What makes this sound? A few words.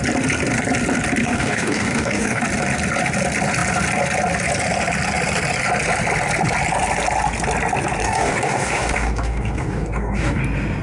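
water tap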